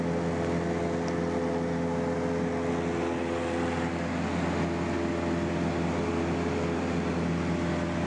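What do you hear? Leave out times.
Cessna's single piston engine and propeller droning steadily in flight, heard from inside the cabin, with steady wind and airframe hiss.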